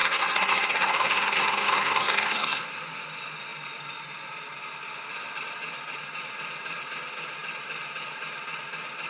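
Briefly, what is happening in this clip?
Factory-fitted ESU sound decoder in a model Class 56 diesel locomotive, playing through its small onboard speaker, with no bass.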